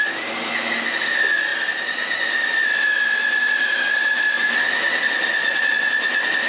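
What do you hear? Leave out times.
A 15-inch bandsaw resaws a hardwood log into planks: the motor and blade run with a steady hiss of cutting, and a high, wavering whine comes from the blade in the wood for much of the cut.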